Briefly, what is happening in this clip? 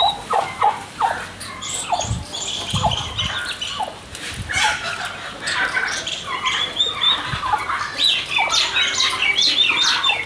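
A brood of domestic turkey poults peeping continuously in many short, high calls that bend in pitch, with scattered lower calls from the hen among them.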